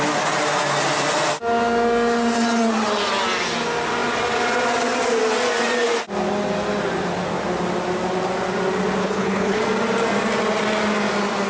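A pack of racing karts' two-stroke engines running at high revs, several engine notes rising and falling against each other as the karts pass and change speed. The sound cuts off abruptly near the end.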